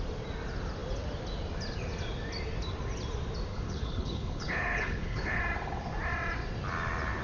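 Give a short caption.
Spring woodland birdsong: several songbirds singing overlapping phrases and fast trills.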